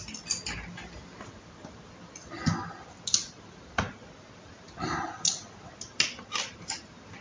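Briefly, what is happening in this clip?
Scattered light clicks and taps of plastic opening picks, a spudger and smartphone parts being handled and set down on a tabletop during a teardown, with a couple of brief scrapes.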